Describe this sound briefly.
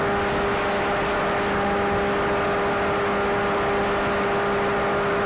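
Motor drone of a radio-controlled Partenavia model plane, heard through the onboard camera in flight over a hiss of rushing air. The drone holds a steady pitch.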